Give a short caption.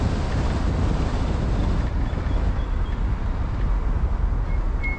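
Steady road and wind noise from a car driving along a town road.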